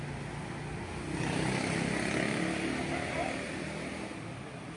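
An engine passes close by, swelling about a second in and fading away after about four seconds, over a steady background of distant voices.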